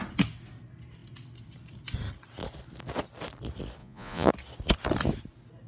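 Irregular scrapes and several sharp knocks of a phone being bumped and shoved about on the floor by a dog nosing at it.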